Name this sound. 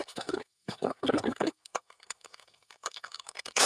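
ratchet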